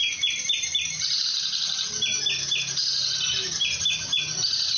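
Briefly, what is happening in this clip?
Long-tailed shrike (cendet) singing a loud, fast, unbroken string of high chattering notes, likened to a sewing machine.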